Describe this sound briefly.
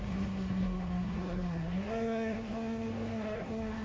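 Fiat 124 Coupe's twin-cam four-cylinder engine running hard at racing revs.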